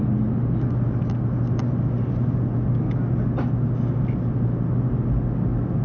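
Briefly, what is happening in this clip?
Steady interior running noise of an N700-series 7000-subseries Shinkansen car moving slowly along the platform on arrival at a station.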